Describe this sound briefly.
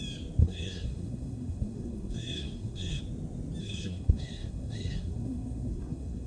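Blue jay calling: a long series of short, high calls, many coming in quick pairs or threes, over a low background rumble.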